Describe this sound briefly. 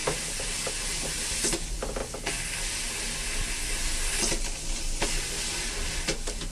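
Elevator car in motion.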